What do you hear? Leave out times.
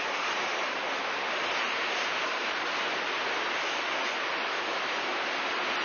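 Yokohama Municipal Subway 1000-series train running alongside an underground platform: a steady, even roar of wheels and motors that holds at one level throughout.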